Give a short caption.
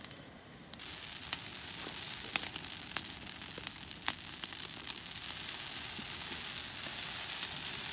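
A brush pile of green conifer boughs burning, with a steady hiss and scattered crackles and pops.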